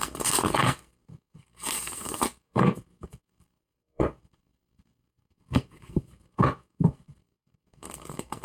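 A tarot deck being shuffled by hand, in irregular bursts of sliding, rustling cards broken by short pauses, with single sharp card clicks and taps between the bursts.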